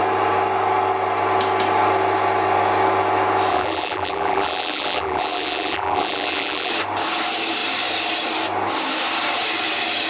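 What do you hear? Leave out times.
Wood lathe spinning a glued-up pine and walnut blank while a turning gouge cuts it, a continuous scraping cut over the lathe's steady motor hum.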